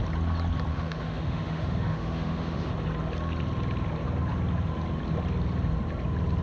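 A river longboat's motor running steadily, faint and low-pitched.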